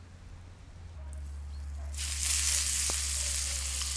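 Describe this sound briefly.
Pork chops sizzling in hot oil on a cast-iron grill pan over wood-fire embers.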